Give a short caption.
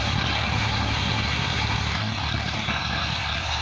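Swaraj 744 FE tractor's three-cylinder diesel engine running steadily under load while driving a rotavator through the soil.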